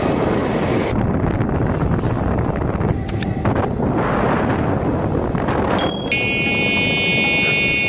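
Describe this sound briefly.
Steady road-vehicle running noise.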